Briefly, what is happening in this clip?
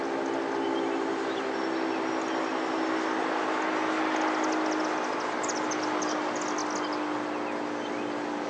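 Federal Signal 3T22 three-phase rotating two-tone outdoor warning siren winding down after its attack signal: a chord of siren tones sinking slowly in pitch and fading.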